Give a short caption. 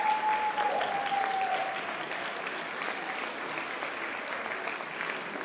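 Audience applauding.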